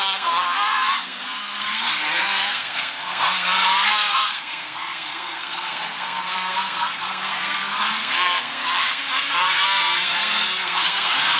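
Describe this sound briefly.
Several nitro RC off-road buggies' small two-stroke glow engines screaming together, each pitch rising and falling over and over as the cars accelerate and brake around the track.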